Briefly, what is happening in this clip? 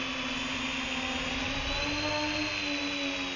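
MJX Bugs 3 quadcopter's 2S brushless motors and propellers whining, heard from a camera mounted under the drone.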